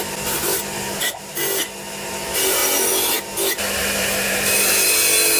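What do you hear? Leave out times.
Bench grinder's wire wheel scraping over a cast metal chainsaw housing to clean it, with the grinder motor humming steadily underneath. The scraping eases briefly a few times as the part is lifted and turned against the wheel.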